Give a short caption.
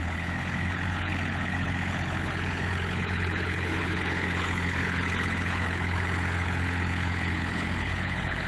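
John Deere 4300 compact tractor's three-cylinder diesel engine running steadily as the tractor drives and turns, with a steady high whine over the engine note.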